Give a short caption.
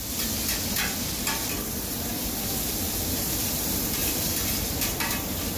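Beef tripe and shredded cabbage sizzling steadily on a flat iron griddle.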